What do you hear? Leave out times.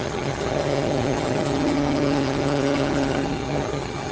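Electro-hydraulic clamshell grab's motor and hydraulic pump running as the jaws are worked: a steady mechanical hum with a held tone.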